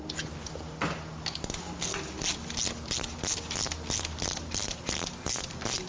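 Ratchet wrench clicking in a steady run, about three clicks a second, as it backs a nut off a thermostat housing stud; the clicking stops about a second before the end.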